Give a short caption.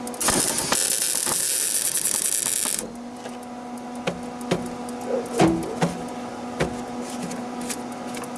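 A 110-volt Lincoln MIG welder laying tack welds, two bursts of steady arc crackle and sizzle.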